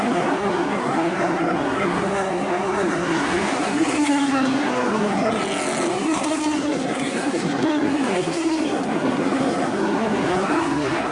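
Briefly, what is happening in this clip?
Several short-track race trucks running hard around the oval, engines at racing speed, their pitch sliding down again and again as one truck after another goes past.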